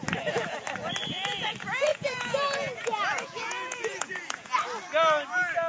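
Several high-pitched voices shouting and calling over one another across a youth soccer field, with a brief steady high whistle about half a second in.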